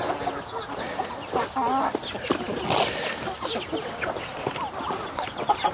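Chickens clucking softly, faint and scattered, with a few light clicks among the calls.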